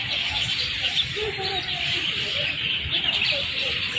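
Many small birds chirping together in a dense, continuous chatter, with a few lower calls now and then.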